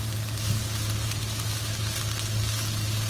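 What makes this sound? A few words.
frying food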